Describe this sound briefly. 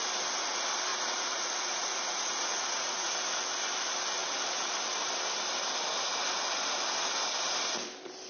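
PowerPlasma 50 plasma cutter at its full 50 amps cutting through half-inch aluminium plate.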